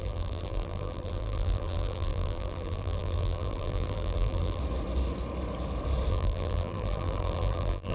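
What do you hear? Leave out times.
Wind buffeting and tyre rumble picked up by a bicycle-mounted action camera while riding on pavement, with a few sharp knocks from bumps.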